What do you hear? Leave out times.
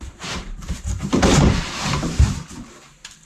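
Cardboard bike box being handled: the flaps pushed open and a knobby mountain-bike wheel pulled up out of the box, with rustling and scraping against the cardboard.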